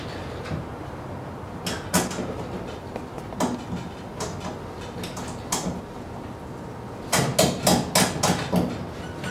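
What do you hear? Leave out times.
Scattered clicks and knocks of hands handling an aluminium frame and a white box.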